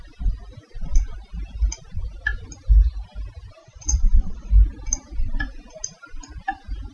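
Computer mouse buttons clicking, faint and at irregular intervals, a dozen or so clicks, mixed with dull low thumps.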